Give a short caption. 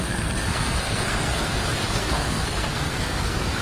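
Steady outdoor background noise, with a faint short mew or two from a young kitten.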